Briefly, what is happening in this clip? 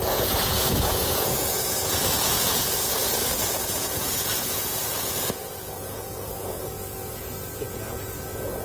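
Handheld plasma cutter cutting an old steel disc: a loud steady hiss in four runs that start and stop abruptly, with quieter pauses between as the torch is moved.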